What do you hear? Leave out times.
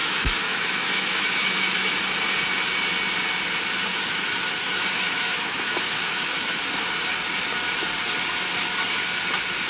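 Workshop machinery running with a steady drone.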